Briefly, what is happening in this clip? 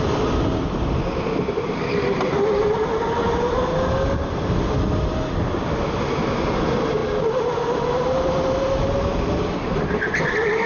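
Electric go-kart motor whining under acceleration, its pitch climbing along each straight and dropping back as the kart slows for the corners, over and over, above a steady rumble of tyres on the track.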